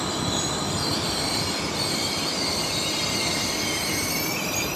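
Regional railcar rolling slowly through a station, its wheels squealing against the rails with several wavering high-pitched squeals over a steady rumble of wheels on track.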